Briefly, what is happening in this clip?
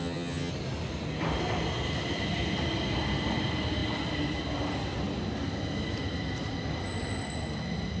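Metro train running in an underground station: a steady low rumble.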